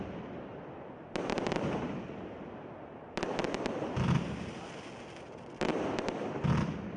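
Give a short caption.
Absolute Fireworks 'Showcase' (AF0567) firework barrage firing volley after volley.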